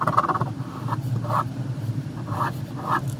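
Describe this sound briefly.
Ballpoint pen drawing on paper: faint, short scratchy strokes in groups.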